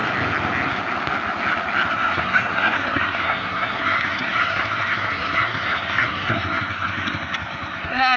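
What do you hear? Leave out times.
A large flock of domestic ducks quacking together in a continuous dense chatter as they walk, with a low steady rumble underneath.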